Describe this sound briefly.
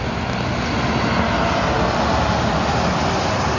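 Heavy trucks and cars passing on a highway, with engine and tyre noise throughout.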